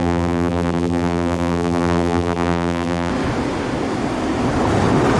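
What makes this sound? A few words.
ocean waves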